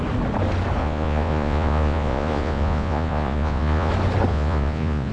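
Toyota Land Cruiser FZJ80's straight-six engine running steadily, with a continuous rushing noise and scattered crackles over it.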